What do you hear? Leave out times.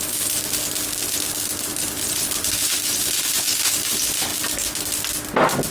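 Oil sizzling and crackling as it is spread over a hot plancha griddle plate.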